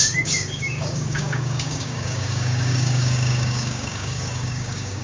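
Oriental magpie-robin giving a few sharp chirps and a short whistled note in the first second, over a steady low hum that grows louder around the middle and then fades.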